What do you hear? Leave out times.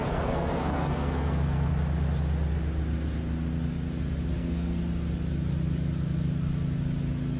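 Road traffic.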